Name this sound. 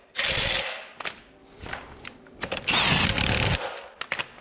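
air tool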